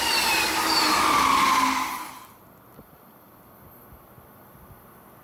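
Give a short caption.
Amtrak passenger trains on the Northeast Corridor.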